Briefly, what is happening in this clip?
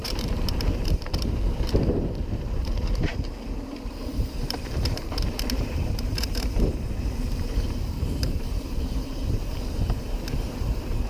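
Wind buffeting the microphone of a handlebar-mounted camera on a full-suspension mountain bike riding fast downhill, with the tyres rolling over dirt and loose stones and frequent clicks and rattles from the bike over bumps.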